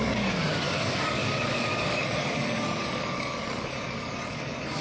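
Rear-loader garbage truck's engine running as the truck moves along the street. The engine note drops in pitch about half a second in, with a faint high whine over it.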